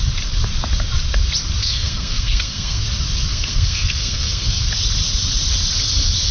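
A few short, high bird chirps over a steady high drone of insects that swells after a few seconds, with a constant low rumble beneath.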